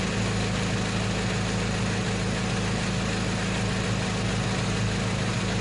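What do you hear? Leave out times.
Mitsubishi 4G92 inline-four idling steadily while it warms up toward normal temperature, its cooling system still being bled of air bubbles after a thermostat fit.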